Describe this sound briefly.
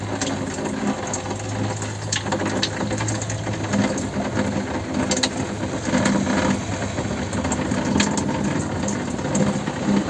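Water running as something is rinsed and rubbed by hand at a small sink, with light clinks and taps throughout.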